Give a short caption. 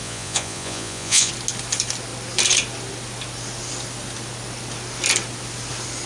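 A few sharp clicks and light metallic clinks as small steel parts are handled and a steel pin is set down on the lathe bed.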